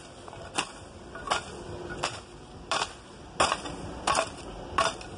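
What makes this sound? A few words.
hoe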